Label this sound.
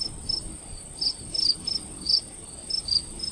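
insects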